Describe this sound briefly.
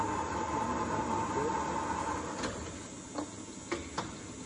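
Ernault Somua HN500 x 1500 parallel lathe running, with the steady machine noise of its gearing and carriage feed.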